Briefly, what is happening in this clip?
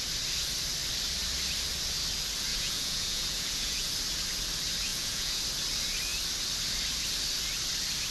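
Steady high-pitched chorus of insects, a constant shrill hiss.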